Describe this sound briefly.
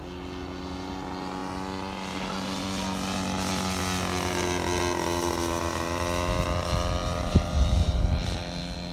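Radio-controlled Ju 87 Stuka model plane flying past.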